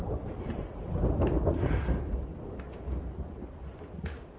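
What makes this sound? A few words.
thunder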